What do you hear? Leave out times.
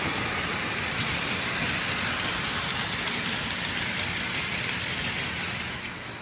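Märklin HO model trains running on the layout.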